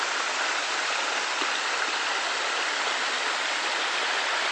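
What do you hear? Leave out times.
Small waterfall spilling down bare rock into a pool: a steady rush and splash of water.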